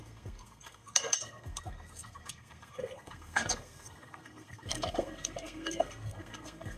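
Liquid being poured and sloshed, with a few sharp clicks or knocks.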